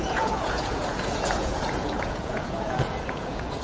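Outdoor background noise with faint, indistinct distant voices, slowly fading.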